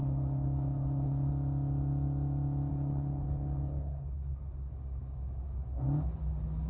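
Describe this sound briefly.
The 1972 Alfa Romeo Giulia Super's twin-cam four-cylinder engine, heard from inside the cabin, driven hard at full chat.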